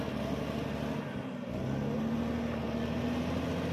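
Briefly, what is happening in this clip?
Caterpillar D6R XL bulldozer's diesel engine working under load while pushing rocky soil.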